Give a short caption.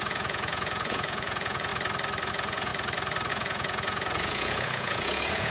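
David Brown 990 tractor's four-cylinder diesel engine running steadily just after starting, on its freshly rebuilt injector pump.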